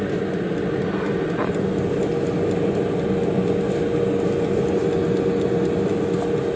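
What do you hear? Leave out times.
Tower 4.3-litre air fryer running.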